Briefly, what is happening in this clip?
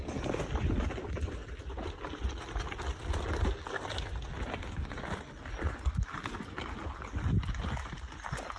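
Footsteps and rustling foliage with thumps of handling noise on a handheld phone's microphone while walking through woodland.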